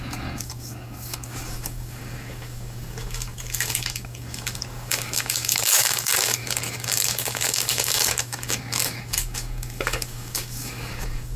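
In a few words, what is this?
card pack wrapper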